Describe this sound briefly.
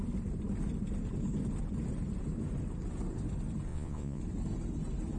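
Steady low rumble of a moving vehicle, engine and road noise together.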